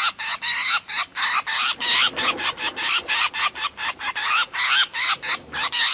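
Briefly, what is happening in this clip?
Drongo calling.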